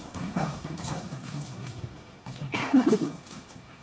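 Chihuahua puppies playing on a tile floor, their claws clicking and pattering on the tiles. A short puppy cry comes about two and a half seconds in.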